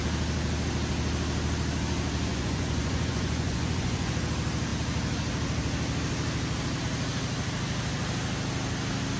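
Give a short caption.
Automatic car wash equipment running with a loud, steady rushing hiss, over a steady low hum from an idling car engine.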